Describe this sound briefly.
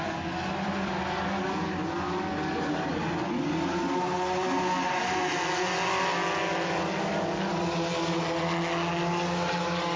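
A pack of Sport 4 compact race cars running on a dirt oval, several four-cylinder engines at once revving up and falling back as they go through the turns.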